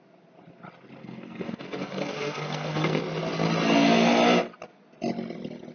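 A motor running in the background. It grows louder over about four seconds and cuts off abruptly about four and a half seconds in, then comes back briefly and fades.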